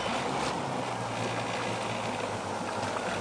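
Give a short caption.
Volvo Penta 5.0 GXi V8 sterndrive engine starting up.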